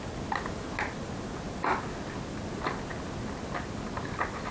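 Scattered light clicks and taps of a small plastic lure box being handled and opened, with one sharper click about two seconds in.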